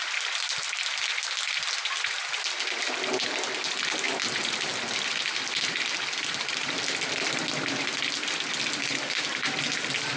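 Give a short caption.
Steady rain falling, a dense patter of drops on pavement and ground.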